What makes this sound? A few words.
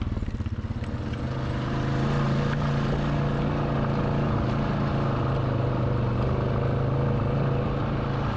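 ATV engine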